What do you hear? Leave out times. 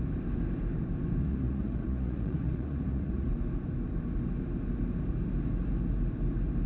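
Car cruising at steady road speed, heard from inside the cabin: a continuous low rumble of tyres and engine.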